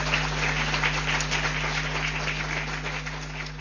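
Audience applause, many hands clapping, slowly dying away toward the end, over a steady low electrical hum.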